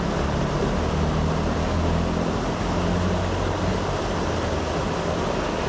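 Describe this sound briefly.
Steady rushing of a flowing river along the bank.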